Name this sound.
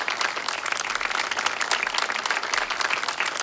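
crowd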